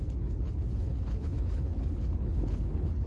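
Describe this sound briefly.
Loud, steady low rumble inside an airliner's cabin: engine and airflow noise in flight.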